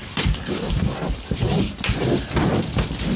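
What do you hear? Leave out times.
Pug puppies scrambling on a floor close by: irregular clicks and soft knocks of small paws and claws.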